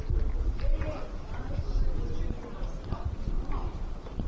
4t Platform of Baltijaam
leaving of the train
Tallinn, Estonia, 20 April 2011, 13:11